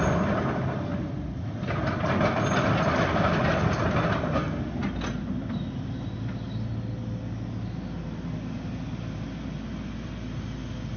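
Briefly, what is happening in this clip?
A 2014 Hitachi ZX135US excavator's four-cylinder diesel engine running.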